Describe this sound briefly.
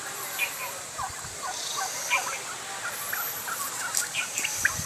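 A flock of domestic turkeys calling as they forage: many short, overlapping clucks and calls scattered throughout.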